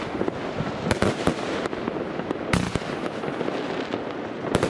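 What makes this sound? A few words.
firework cake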